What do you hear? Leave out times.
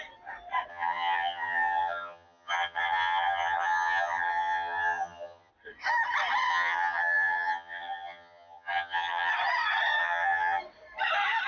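Gamecocks crowing again and again, about ten crows one after another, some overlapping, with only brief gaps between them.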